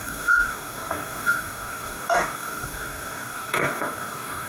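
A spoon knocking and scraping against a stainless steel saucepan as raw minced meat is pushed into it: a few sharp clinks, the last two loudest.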